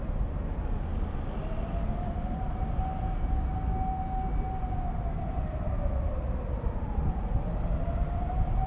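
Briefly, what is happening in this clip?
An emergency vehicle's siren wailing in slow cycles, each rising quickly, holding.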